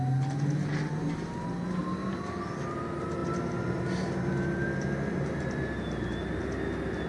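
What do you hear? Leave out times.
MAN Lion's City Hybrid bus under way, heard from inside.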